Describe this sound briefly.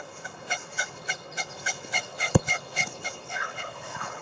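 Wild turkey calling.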